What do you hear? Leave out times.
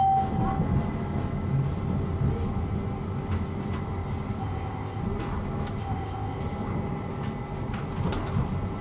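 Stockholm Tvärbanan tram running on its rails: a steady low rumble with a thin, constant whine.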